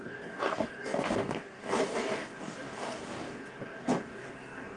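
Clicks and rattles of a partly dismantled Panasonic cordless drill's plastic gearbox and housing being handled, then the drill set down on a wooden floor, with one more sharp click near the end.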